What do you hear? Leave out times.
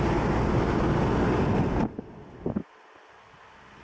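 Steady road and engine noise inside a moving car, with a low hum and some wind buffeting on the microphone.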